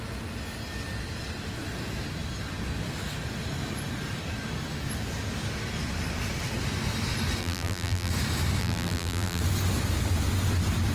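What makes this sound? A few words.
freight train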